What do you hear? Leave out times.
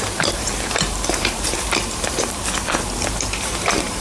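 Close-miked chewing and biting of pan-fried chicken wings, with many short wet mouth clicks and smacks scattered throughout.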